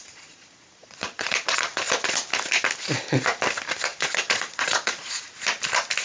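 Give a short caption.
Tarot cards being shuffled by hand: a few scattered clicks.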